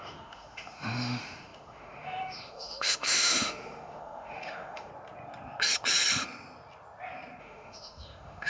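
Birds chirping faintly in the background, broken three times, about three seconds apart, by a short loud hiss.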